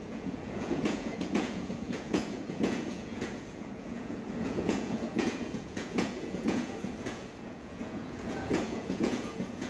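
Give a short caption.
An Indian Railways passenger express arriving at a station behind an electric locomotive. The locomotive passes.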